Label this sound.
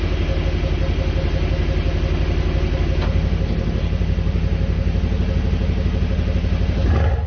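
car engine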